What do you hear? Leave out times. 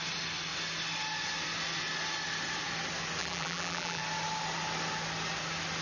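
Log band sawmill running, its blade cutting lengthwise through a large camphor log as the carriage feeds it.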